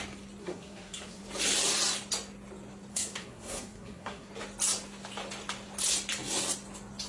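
People eating noodles with chopsticks: a few brief slurps and scattered clicks of chopsticks against plates, over a steady low hum.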